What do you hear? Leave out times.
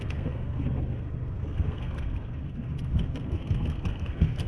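Wind buffeting the microphone in uneven gusts, a loud low rumble, with scattered clicks and rattles from a wire-mesh crab pot being handled on the boat deck.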